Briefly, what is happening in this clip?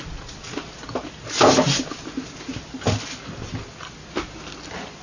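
A person chewing a mouthful of crispy croissant-crust pizza.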